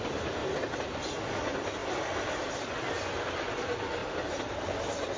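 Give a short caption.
Double-stack intermodal freight cars rolling past: a steady rumble of steel wheels on rail, with rapid clickety-clack as the wheels cross the rail joints.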